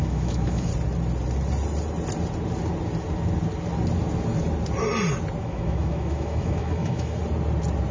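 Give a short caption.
Steady low road and engine rumble heard from inside a moving car's cabin.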